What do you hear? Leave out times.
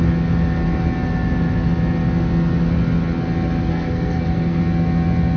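Airbus A321 jet engines at takeoff and climb power, heard from inside the passenger cabin: a loud, steady drone with a deep hum and several steady whining tones.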